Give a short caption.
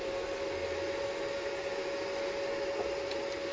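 Clicks and knocks of the solar inverter's casing and cover being handled and fitted.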